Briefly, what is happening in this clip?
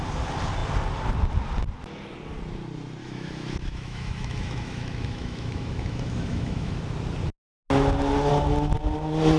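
Sports vehicle engines passing through a bend, in three short clips separated by sudden cuts.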